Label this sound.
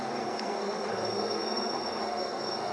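blower fan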